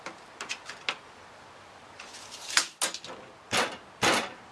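Light clicks and knocks from hands working a plastic bucket drum and its clamped top flange, tapping it to bring the flange level, with two louder knocks between three and a half and four and a half seconds in.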